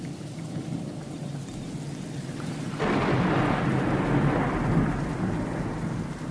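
Thunderstorm: steady rain, with a clap of thunder about two and a half seconds in that rumbles loudly for a couple of seconds and slowly fades.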